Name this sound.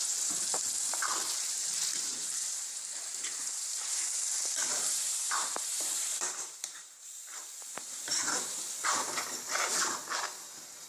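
stirring in pan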